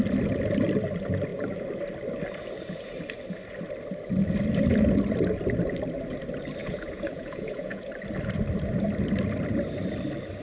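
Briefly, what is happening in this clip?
Muffled underwater sound heard through a camera housing.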